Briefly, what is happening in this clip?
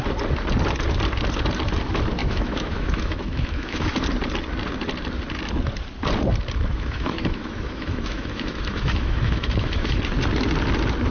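Electric mountain bike riding down a rough trail. Wind rumbles on the action camera's microphone over the crunch of tyres on loose rock and the bike's rattling and clatter.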